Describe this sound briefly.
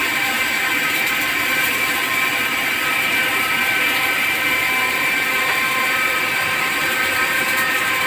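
CNC lathe spindle running steadily while the turning tool cuts the extruded rod for a car AC pipe fitting: a continuous whir with several steady high whining tones, the finishing cut of the turning cycle.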